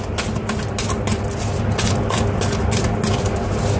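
A deck of oracle cards being shuffled by hand: a string of quick, irregular clicks and flicks as the cards slide and knock against each other.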